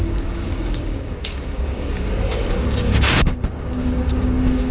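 Chest-worn camera's microphone picking up a steady low rumble of outdoor ambience while the wearer walks, with one loud, brief scrape of handling or clothing noise about three seconds in.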